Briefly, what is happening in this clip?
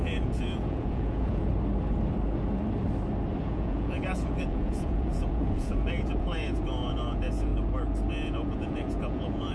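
Steady road and engine rumble inside the cabin of a moving car on the highway.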